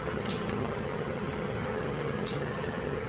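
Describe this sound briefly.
A honey bee swarm buzzing: a steady hum of many bees in flight, with faint scattered ticks through it.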